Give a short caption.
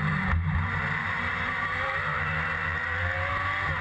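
Onboard sound of a Formula Predator's single-seater's 600cc motorcycle engine at racing speed, its revs rising and falling again and again through the corners.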